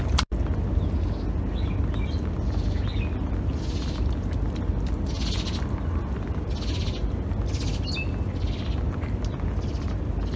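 Outdoor field ambience: a raspy animal call of about half a second repeats roughly once a second over a steady low rumble, with a few short chirps in the middle.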